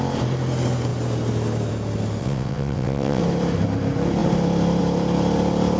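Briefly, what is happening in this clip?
Motorcycle engine at track pace, revving up through the gears with sudden drops in pitch at the shifts.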